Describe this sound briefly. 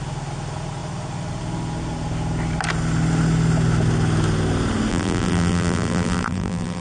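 Scattered sharp clicks and taps from an unpowered ceiling fan being pushed round by hand, with conures perched on its blades.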